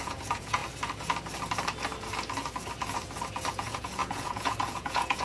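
Wooden craft stick stirring pouring paint in a plastic cup: faint, irregular small clicks and scrapes of the stick against the cup.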